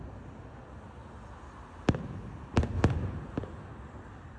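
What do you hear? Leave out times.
Aerial fireworks shells bursting overhead.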